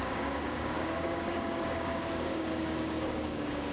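Cross-country truck driving along a dirt track, heard from inside the cab: the engine and drivetrain run steadily with a low rumble, and a faint whining tone rises slightly and then falls.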